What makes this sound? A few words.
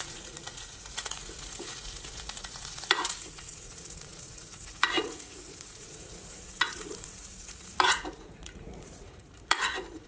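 frying pan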